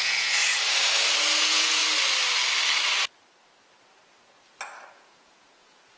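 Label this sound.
hacksaw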